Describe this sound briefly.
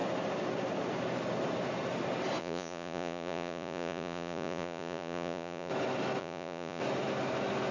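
Onboard sound of a NABI 416.15 transit bus running steadily under load, heard from inside: its Caterpillar C-13 diesel engine and ZF six-speed automatic transmission, with road and tyre noise.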